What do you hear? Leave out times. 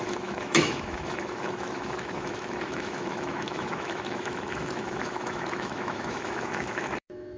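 Coconut-milk broth with milkfish simmering and bubbling steadily in a pan, with two sharp knocks of a metal ladle against the pan.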